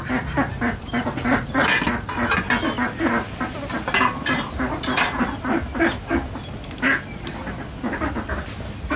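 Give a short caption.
Domestic ducks quacking in repeated bursts of short calls, with occasional metal clinks from the aluminium cooking pot and its lid.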